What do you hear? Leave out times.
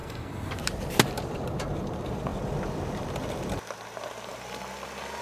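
Mercedes-Benz GLE driving slowly on a rough off-road track: a rumble with a few sharp knocks.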